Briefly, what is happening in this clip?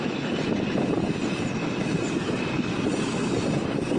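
Bombardier R142 subway train passing close by with steady wheel-on-rail noise.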